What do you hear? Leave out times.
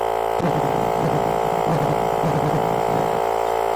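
Homemade valveless pulsejet running.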